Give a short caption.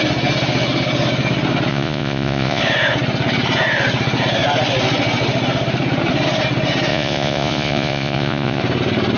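Motorized coconut grater running steadily, its engine-like drone carrying the rasp of coconut flesh being grated off halves pressed against the spinning drum.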